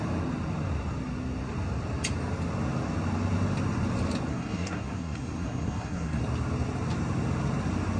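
Semi-truck's diesel engine and road noise heard inside the cab while driving, a steady low drone. A single sharp click sounds about two seconds in.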